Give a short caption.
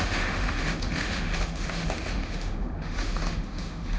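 Irregular rustling and crackling handling noise as a hand moves over and around a phone lying on a fabric cover, with a low steady hum underneath.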